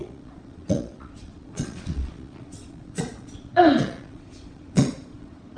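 Children's stifled giggles and snorts: short bursts, each falling in pitch, about once a second, the loudest about three and a half seconds in.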